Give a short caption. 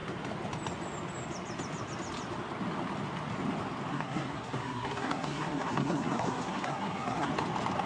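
Miniature steam railway train running, heard from a passenger car: a steady rumble of wheels on the rails with occasional light clicks. Birds twitter faintly a few times.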